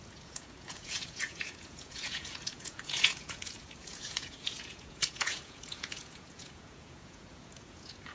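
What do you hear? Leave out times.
Glitter slime squeezed and kneaded in the hands, giving irregular clusters of sharp sticky clicks and small pops.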